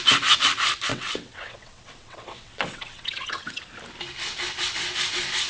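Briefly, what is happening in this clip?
A scrub brush scouring a wet cast iron pot in rapid back-and-forth strokes, in three long spells separated by short pauses.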